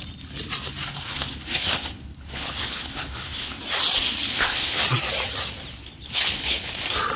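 Rustling and scuffing of a folding closed-cell foam sit pad being unfolded, spread on dry pine needles and folded up again close by, in a run of short noisy bursts, the loudest about four seconds in and again past six seconds.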